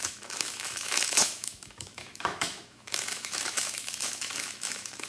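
Shiny plastic blind-bag wrapper of a Hot Wheels Monster Truck Minis surprise pack crinkling and crackling in the hands as it is worked open, with a short lull about three seconds in.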